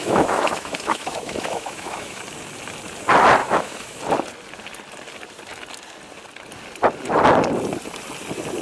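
Mountain bike riding over a rough dirt and stone forest trail: tyres crunching and the bike rattling, with a few louder surges of noise over rougher ground.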